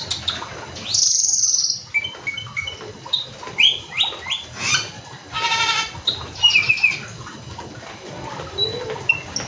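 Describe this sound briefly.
Asian glossy starling (cucak keling) singing nonstop in quick runs of short chirps, clicks and whistles, with a few louder, ringing calls standing out.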